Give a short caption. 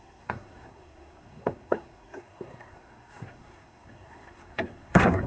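Scattered light taps and clicks.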